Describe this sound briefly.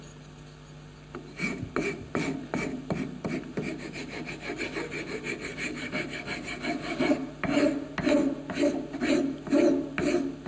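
Four-in-hand rasp, its smooth file side, stroked over the pine handle of a wooden spatula.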